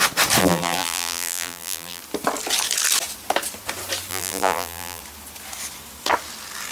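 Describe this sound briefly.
Unboxing: cardboard box being opened and handled, with tape tearing, plastic wrap crinkling as the wrapped speaker is lifted out, and scattered knocks and taps of the box and packaging.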